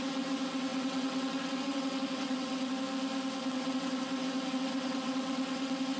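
Electric motors and propellers of a radio-controlled camera aircraft running steadily in flight, close to the onboard microphone: a constant, even-pitched hum with a fluttering edge.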